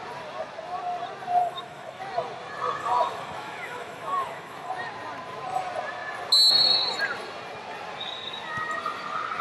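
Many overlapping voices of coaches and spectators calling out in an arena, with one short, shrill referee's whistle about six seconds in that stops the wrestling.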